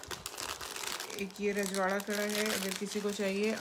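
Clear plastic jewellery bag crinkling as a bagged kundan bangle is picked up and handled: dense crackling at first, then on and off under a woman's voice from about halfway through.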